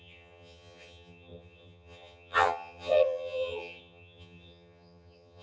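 A sudden sharp burst about two seconds in, followed by a drawn-out wordless vocal cry that falls in pitch, from a person's voice.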